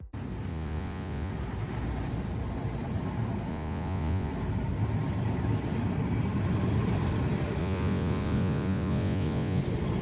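Vintage Milan tram running along its street rails and passing close by, a steady noise that grows slightly louder toward the end.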